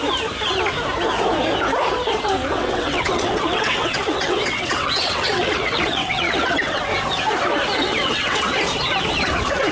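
A flock of Indian country chickens (nattu kozhi) clucking and calling all at once: many short, high, overlapping calls that run on without a break.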